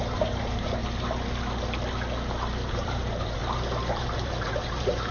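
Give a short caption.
Wash water trickling and splashing from the water bar onto the deck of a gold concentrating table, over a steady low machine hum.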